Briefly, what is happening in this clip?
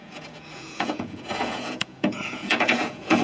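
Irregular knocks, clinks and scrapes of a tool working through an access hole in the inner sheet-metal panel of a van's rear cargo door.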